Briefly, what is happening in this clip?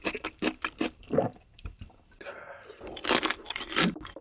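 Close-miked ASMR chewing of black bean sauce noodles and chewy beef large intestines: wet, sticky mouth sounds and smacks in quick succession, broken by a few short pauses.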